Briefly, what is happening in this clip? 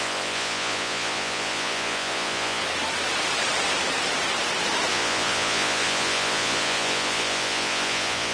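Small ocean waves breaking and washing up a sandy shore.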